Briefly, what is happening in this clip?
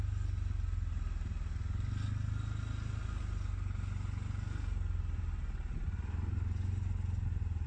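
ATV engine running steadily with a low hum while riding a dirt trail.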